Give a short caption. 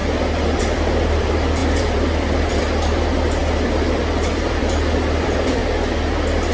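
Three-rotor rotary engine in a Mazda RX-7 idling steadily on the dyno, a low even drone with scattered light ticks over it.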